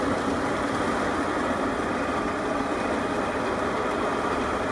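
Ridable scale train running steadily along the track, moving away: an even mechanical rumble and hiss with no distinct beat.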